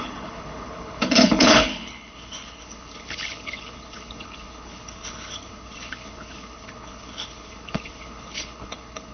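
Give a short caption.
Stainless steel stockpot and its lid clanking: scattered sharp metallic knocks and clatters.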